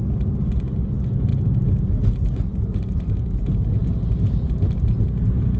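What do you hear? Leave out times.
A moving vehicle's engine and road noise.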